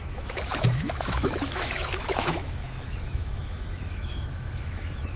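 A hooked jack crevalle splashing and thrashing at the surface beside a kayak for about two seconds, starting about half a second in. After that comes a low steady rumble of wind and water.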